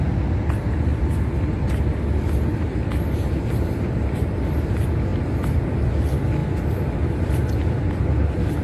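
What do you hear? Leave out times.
Steady low rumble of wind buffeting a handheld camera's microphone while walking, with a faint steady tone above it.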